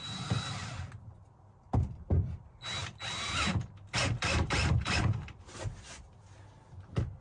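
DeWalt cordless drill drilling down through a bench vise's mounting hole into wood. The motor runs twice for about a second each time with a steady high whine, then comes a quick series of short trigger bursts. A few sharp knocks fall between the runs.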